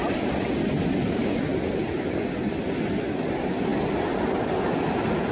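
Ocean surf breaking on a sandy beach: a steady, low rushing rumble of waves, easing slightly near the end.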